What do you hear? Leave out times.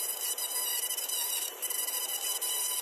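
Dremel rotary tool running with a steady high whine while its bit grinds lightly on a plastic model car body, smoothing out melted creases.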